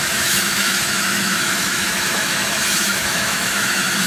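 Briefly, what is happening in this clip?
RIDGID portable shop vacuum running steadily while its nozzle is worked over a floor: a constant motor whine under a rush of air hiss, with a few brief surges in the hiss late on.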